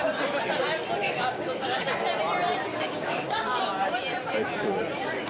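Steady chatter of many diners and passers-by talking at once, a babble of overlapping voices.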